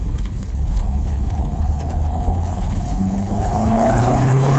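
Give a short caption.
Ford Escort Mk3 1.6 four-cylinder engine on twin Weber 40 DCNF carburettors, heard from inside the cabin while driving under load.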